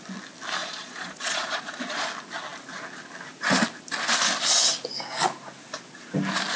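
Paper towel crinkling and rubbing against a catfish's skin as it is wiped clean of slime: faint short rustles and scrapes, a few louder ones about halfway through.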